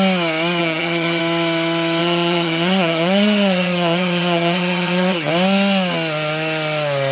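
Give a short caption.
Stihl 661 two-stroke chainsaw cutting through a felled oak trunk at full throttle.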